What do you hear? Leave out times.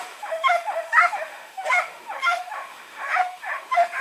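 Hunting hounds baying on a hare's trail.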